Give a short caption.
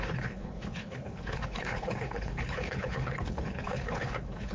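Metal wire whisk beating a thin milky batter in a plastic bowl: a quick, rhythmic wet clatter and swish of the wires against the bowl.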